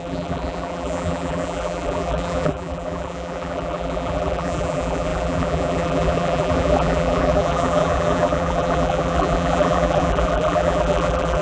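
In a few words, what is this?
diesel train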